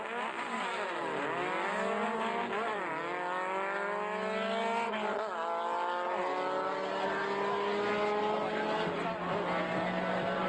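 Two VW drag cars, a Type 3 and a Beetle, launch and accelerate hard down the strip. Engine pitch climbs, drops back at each of several gear changes, and climbs again.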